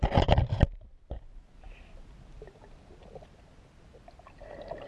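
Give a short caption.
Muffled underwater sound picked up through a GoPro's waterproof housing held under river water: sloshing, gurgling water with many knocks and scrapes against the housing.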